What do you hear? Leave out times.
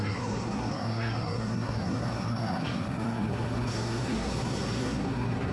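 Taekwon-Do pattern being performed.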